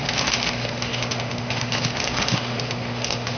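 Clear plastic fish-shipping bag crinkling and crackling in the hands as it is worked open, with scattered sharp crackles, over a low steady hum.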